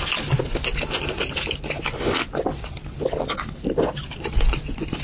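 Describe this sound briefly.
Close-miked eating: a person chewing and crunching mouthfuls of food, with irregular wet smacks and sharp clicks throughout.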